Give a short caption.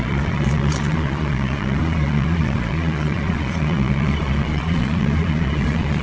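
Steady low outdoor background rumble with an even hiss above it and a few faint ticks; no meowing.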